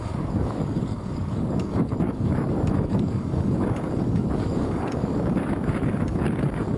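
Wind buffeting the microphone of a handlebar-mounted GoPro Hero 2 on a moving road bike, a loud steady rumble, with frequent small clicks and knocks as the bike rolls over the pavement.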